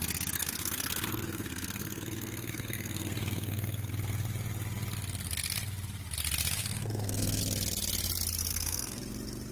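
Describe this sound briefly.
Homemade skid steer loader's Loncin engine running loud with its muffler torn off, its note stepping up and down as the hydraulics work the bucket. A few short scrapes and clanks come through.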